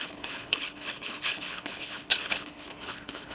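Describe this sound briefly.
Paintbrush scrubbing a watered-down acrylic wash across heavy watercolor paper.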